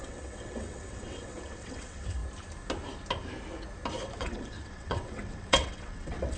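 A wooden spoon stirring a stew of beans, meat and tomato sauce in a granite-coated pot, knocking irregularly against the pot's side and bottom. The freshly added hot water sizzles faintly and steadily underneath.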